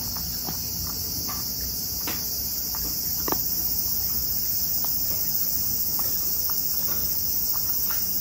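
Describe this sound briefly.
A cat crunching dry kibble from a ceramic bowl: scattered small crunches and ticks.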